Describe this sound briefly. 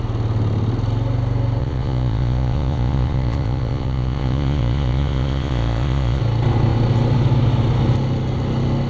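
Polaris Sportsman ATV engine running as the quad is ridden.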